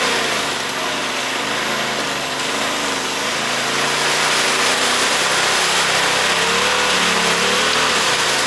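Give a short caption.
Polaris RZR side-by-side's engine running over a rough trail, its pitch rising and falling with the throttle.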